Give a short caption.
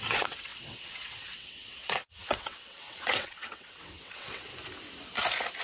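Steel hoe chopping into and scraping dirt.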